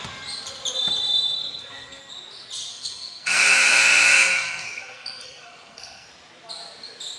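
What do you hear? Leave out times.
Basketball game in a gym hall: a ball bouncing on the hardwood court, brief sneaker squeaks and players' voices.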